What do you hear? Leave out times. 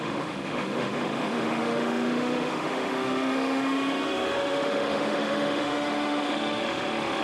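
V8 engines of NASCAR Cup stock cars running at low caution pace behind the pace car, a steady engine drone that rises and falls slowly in pitch.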